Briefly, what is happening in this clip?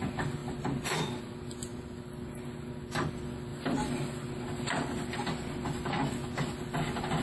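Irregular small clicks and taps of screws and a Phillips screwdriver against the metal chassis and motherboard of a Dell OptiPlex 380 low-profile desktop, as the motherboard screws are fitted.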